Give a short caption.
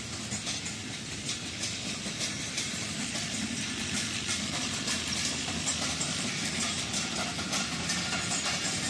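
Passenger train coaches rolling past at speed, the wheels clattering rapidly and steadily over the rail joints.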